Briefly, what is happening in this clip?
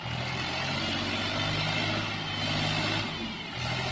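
Mahindra tractor's diesel engine running under load, its pitch rising and falling as it powers the hydraulic lift tipping the trailer to dump soil.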